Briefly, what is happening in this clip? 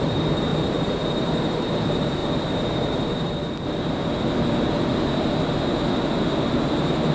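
Jet airliner engines running steadily.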